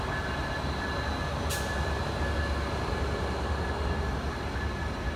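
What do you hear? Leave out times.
Amtrak passenger train rolling slowly past on diesel locomotives, a steady rumble with a thin, steady squeal from the wheels. It grows gradually quieter as the locomotives move off and the passenger cars follow.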